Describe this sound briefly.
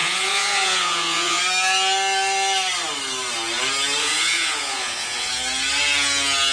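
Corded rotary tool grinding into the steel fender sheet metal, its motor whine sagging in pitch as the bit bites and rising again as pressure eases.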